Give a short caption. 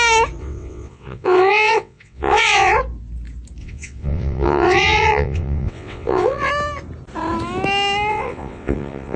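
Domestic cat meowing repeatedly: a string of some twenty separate meows, each rising and falling in pitch. Several recordings are spliced one after another.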